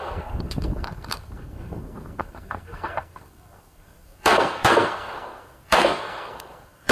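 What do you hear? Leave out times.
Pistol gunfire during a practical shooting stage.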